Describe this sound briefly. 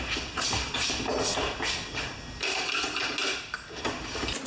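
Irregular metallic clanks and rattles from a stripped-down Craftsman snowblower body, its handlebars, control rods and transmission housing, as it is tipped and shifted on a wooden dolly.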